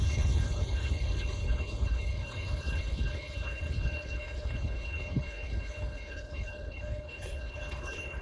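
Low rumble of an intermodal freight train fading steadily as it moves away, with the level-crossing bell ringing steadily over it.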